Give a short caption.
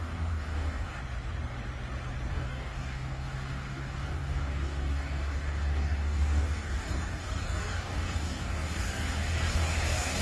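City road traffic.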